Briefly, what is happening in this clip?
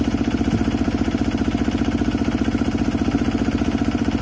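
Small engine running steadily at one constant speed, with a fast even pulse, driving the pump that forces water down the drill pipe, flushing mud up around the pipe as it is turned into the ground.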